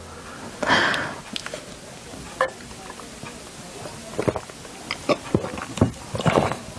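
People sipping from glasses after a toast, then setting the glasses down on a table with several light clicks and knocks near the end; a short noisy burst about a second in is the loudest moment.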